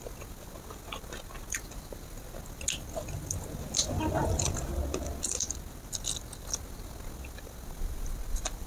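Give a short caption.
A person eating fried fish and rice by hand: chewing and crunching with wet mouth clicks and smacks, scattered irregularly, with a few longer spells of chewing.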